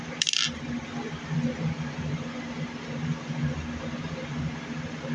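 A steady low hum with a single short, sharp click about half a second in.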